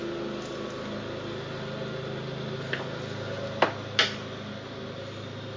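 Lawnmower engine running steadily, its pitch dropping slightly a little over two and a half seconds in. A few sharp clicks of a knife striking a cutting board, the loudest about three and a half seconds in.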